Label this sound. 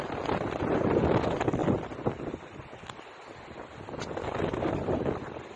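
wind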